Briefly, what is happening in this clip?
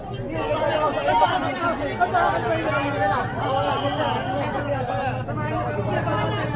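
A crowd of people talking and arguing over one another in many overlapping voices, with a steady low hum beneath.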